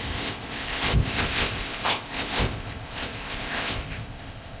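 Plastic bubble wrap crinkling and rustling in irregular bursts as it is pulled and peeled off by hand.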